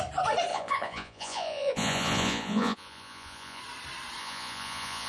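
Laughter, then after an abrupt cut a steady hiss of a shower running, slowly growing louder.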